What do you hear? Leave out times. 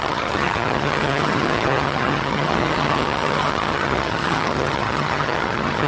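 Sea waves washing against the shore, with wind buffeting the microphone.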